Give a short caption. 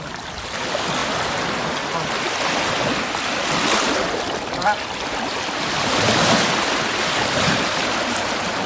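Outdoor marsh ambience: a steady wind hiss on the phone's microphone.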